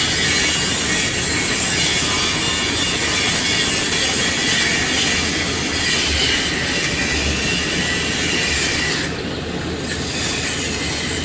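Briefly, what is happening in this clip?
Angle grinder with a cutting disc grinding through a metal door lock.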